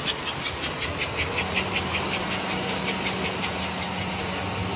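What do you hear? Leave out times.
American Flyer Seaboard coal loader's electric mechanism humming steadily as the clamshell bucket is lowered.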